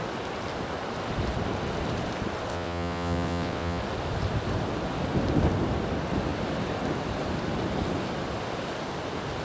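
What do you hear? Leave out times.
Steady rushing of wind through a smoky conifer forest.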